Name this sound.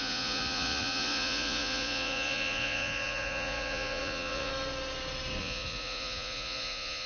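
RC helicopter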